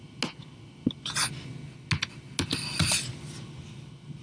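Computer keyboard keystrokes and clicks as a value is typed in: a handful of separate sharp taps spaced a half second to a second apart.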